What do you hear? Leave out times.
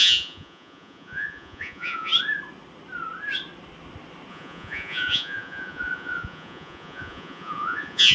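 Alexandrine parakeets calling: a string of short rising whistled chirps mixed with harsh screeches.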